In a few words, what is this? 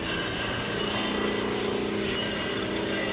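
airplane engine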